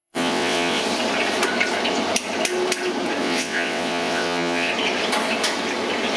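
Commercial kitchen gas burner running with a steady, rushing hiss, with a few sharp metallic clinks of utensils on top. It starts after a brief silent gap just after the start.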